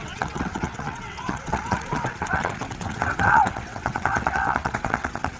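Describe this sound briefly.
Paintball markers firing rapid strings of shots during play, many shots in quick succession, with people shouting over them.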